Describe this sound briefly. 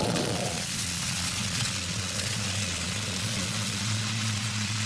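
Food sizzling on a charcoal grill, a steady crackle and hiss.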